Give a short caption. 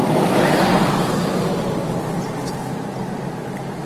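Road traffic noise.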